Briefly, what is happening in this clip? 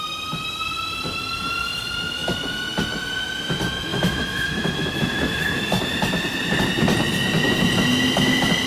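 Keikyu 1000-series electric train pulling away from the platform.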